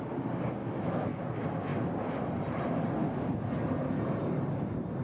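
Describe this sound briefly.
Jet engines of a twin-engine airliner climbing out after takeoff.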